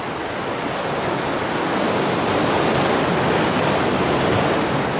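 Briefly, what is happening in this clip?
Ocean surf: waves washing in and drawing back in two slow swells.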